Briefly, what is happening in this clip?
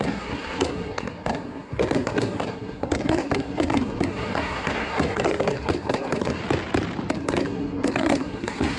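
Dense, unbroken barrage of fireworks: many bangs and crackles from shells bursting overhead and firecrackers, overlapping without a pause.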